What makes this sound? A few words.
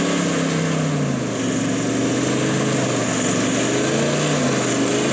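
car engine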